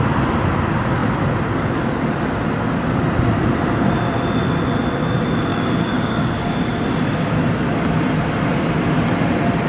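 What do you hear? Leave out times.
Steady city road traffic noise: a continuous wash of passing cars.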